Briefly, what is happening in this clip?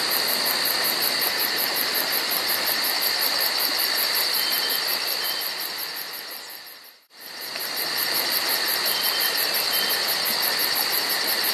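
Steady chorus of crickets or similar insects, high and continuous with a fast pulsing trill, over an even rushing creek.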